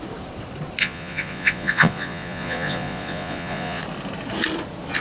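Scattered small clicks and taps of a plastic circuit-breaker casing being handled and pressed together, about eight sharp clicks in all, the loudest about two seconds in and another near the end.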